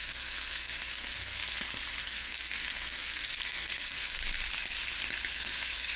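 Calf hearts with hot peppers and herbs sizzling in oil in a hot pan: a steady frying hiss dotted with small pops and crackles.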